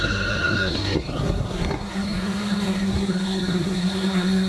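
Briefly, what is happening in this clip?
Multirotor drone's electric motors and propellers.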